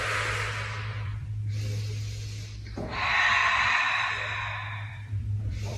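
A woman's audible breathing through a slow Pilates leg-lowering: a breath at the start, a fainter one about two seconds in, and a long exhale about three seconds in, the loudest sound here, as the legs lower. A low steady hum runs underneath.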